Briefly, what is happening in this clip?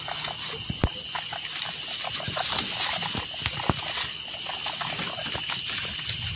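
Guinea pigs chewing and tearing fresh grass: a faint, dense stream of small crunching and rustling sounds, with a steady high-pitched whine in the background.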